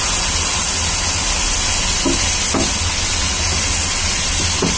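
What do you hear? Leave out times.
Spiced onion gravy with fried eggs sizzling steadily in a non-stick frying pan.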